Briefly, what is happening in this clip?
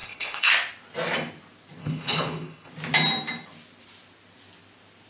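Steel bars and cast-metal lathe parts clinking and knocking against each other as they are handled, each knock ringing briefly. A few separate clinks come first.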